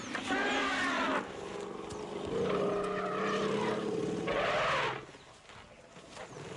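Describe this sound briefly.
African elephants calling loudly during a confrontation between two families.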